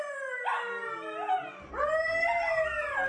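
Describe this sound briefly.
A man howling and two dogs, a yellow Labrador retriever and a brown poodle, howling along with him. Several long howls overlap, each falling in pitch, one after another.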